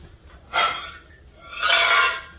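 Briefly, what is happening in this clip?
Dishes and metal kitchenware being handled.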